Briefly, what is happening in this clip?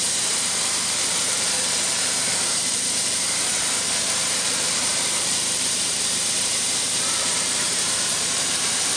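Axis drives of a Daewoo Mynx 540 CNC vertical machining center whining as the table and spindle head traverse.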